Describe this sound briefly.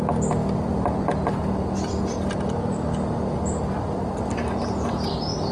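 Blue tit pecking at the wooden entrance hole of a nest box.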